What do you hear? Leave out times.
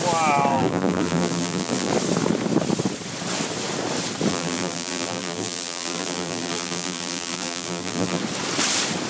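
Wind buffeting the microphone over the rush of water along a sailboat's hull while under sail, swelling and easing in gusts.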